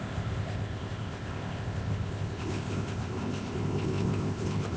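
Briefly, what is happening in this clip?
Rice combine harvester running with a steady engine drone and low hum.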